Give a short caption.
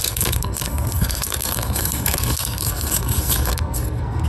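A Panini Prizm trading-card pack's foil wrapper crinkling and being torn open by hand: a run of sharp crackles.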